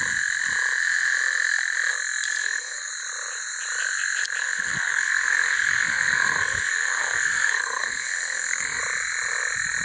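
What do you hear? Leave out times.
Dense chorus of many frogs calling, a steady trilling layer with quick repeated croaks over it.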